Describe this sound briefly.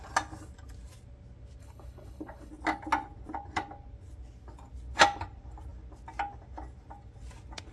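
Irregular sharp clicks, taps and clinks of hand reassembly on a pressed-steel toy bulldozer: plastic rollers and wheels pushed onto the steel frame and a metal axle rod slid through.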